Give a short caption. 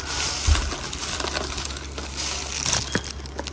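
Thin plastic grocery bag crinkling and rustling as items are handled and packed into it.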